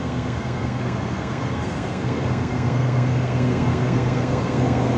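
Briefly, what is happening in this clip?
Hitachi AT-100 electric multiple unit pulling out of a station: a steady low hum while it stands.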